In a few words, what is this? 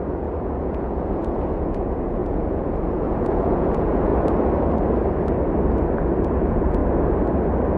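wind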